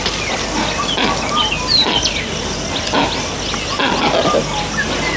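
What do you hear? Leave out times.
Birds chirping in the background.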